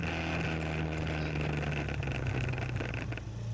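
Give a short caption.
Moped scooter engine running under way, its hum rising and falling in pitch several times as the throttle is opened and eased off, over steady rushing wind and road noise.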